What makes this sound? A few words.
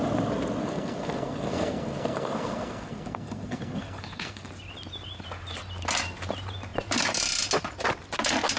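bicycle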